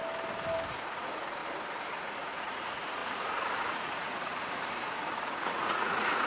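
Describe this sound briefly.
Street traffic: cars and a small box truck drive past close by.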